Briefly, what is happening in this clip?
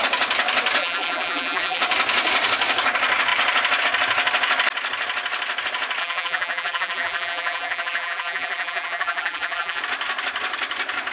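Sugarcane juice crushing machine running, its motor-driven rollers and gears making a steady, fast mechanical clatter.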